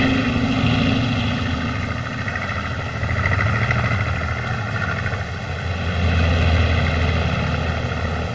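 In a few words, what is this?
engine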